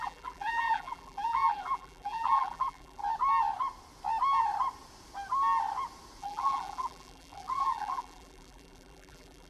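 Grey crowned crane giving a series of calls, about one a second, each a single note that rises and falls in pitch, stopping about eight seconds in.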